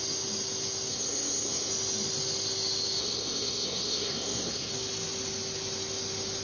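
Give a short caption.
CNC lathe polygon-turning a brass part: the spindle and rotating polygon cutter run with a loud, steady, high-pitched whine and hiss of cutting over a constant machine hum.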